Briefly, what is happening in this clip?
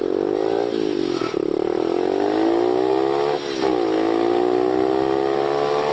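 Small motorcycle engine running under way, its pitch climbing as it accelerates and dropping suddenly several times as the throttle is eased or a gear is changed.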